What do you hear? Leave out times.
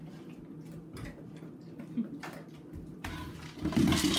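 Dry kibble rattling and clattering inside a hard plastic treat-dispensing toy as a dog noses and rolls it across the carpet.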